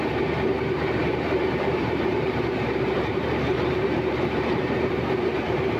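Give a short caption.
Zoomlion tracked combine harvester running under load while harvesting rice: a loud, steady machine noise with a constant hum from the engine and threshing gear.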